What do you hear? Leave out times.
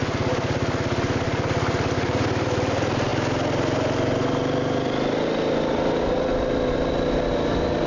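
Four-wheeler (ATV) engine running under way.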